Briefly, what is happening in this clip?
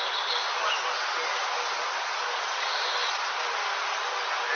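Bees buzzing as a faint wavering hum over a steady outdoor hiss.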